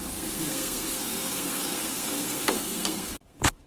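Shower running behind a partly open bathroom door: a steady hiss of spray that cuts off abruptly about three and a half seconds in, followed by a single sharp click.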